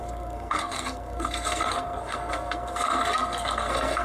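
Irregular rubbing and scraping noises in several bursts, starting about a second in, over a steady tone.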